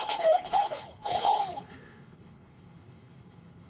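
A toddler laughing: a quick run of high giggles, then one longer laugh that slides in pitch, both in the first two seconds.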